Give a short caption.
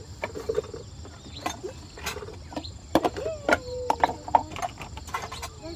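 A steady high insect-like drone under many scattered sharp clicks and knocks.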